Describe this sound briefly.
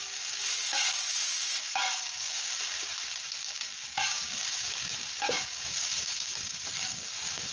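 Chowmein noodles sizzling as they are stir-fried in a large iron tawa.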